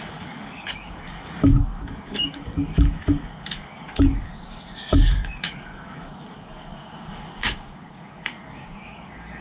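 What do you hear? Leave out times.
Scattered clicks, taps and light knocks of hands working a blue silicone hose and a metal hose clamp onto a motorcycle pipe.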